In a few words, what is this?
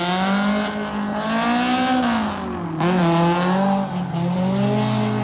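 car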